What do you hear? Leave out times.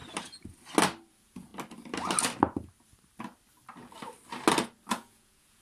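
Plastic clicks, knocks and rattles of a Zelmer Cobra 2000 Plus canister vacuum cleaner's casing being handled, its covers and buttons worked while the motor is off. The sounds come in irregular clusters with short quiet gaps between them.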